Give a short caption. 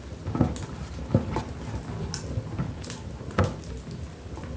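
Bread dough being kneaded by hand on a floured table.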